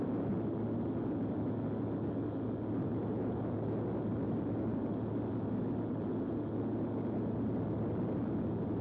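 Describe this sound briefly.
Bensen B8M gyrocopter's engine and pusher propeller running steadily in level flight: a loud, unchanging drone with a steady low hum underneath.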